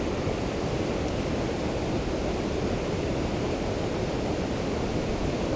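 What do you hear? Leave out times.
Steady rush of a fast river current running over a shallow, rocky bed.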